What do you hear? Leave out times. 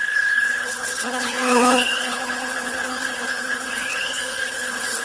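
Bees buzzing around a flowering tree.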